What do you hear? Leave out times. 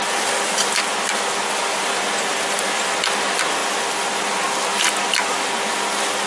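Sharp clicks and crackles of stiff cardstock being rolled and handled, about a dozen, several in quick pairs, over a faint steady hum.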